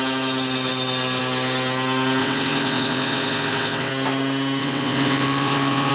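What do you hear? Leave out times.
Blender motor spinning an abrasive grinding disc as a homemade knife sharpener, running with a steady whine while a knife blade is held against the disc, giving a gritty grinding hiss that comes and goes.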